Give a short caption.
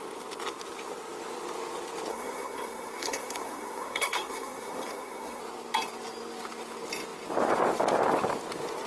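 Metal clinks and knocks from a trailer being set on jack stands and wooden blocks, over a steady buzzing hum.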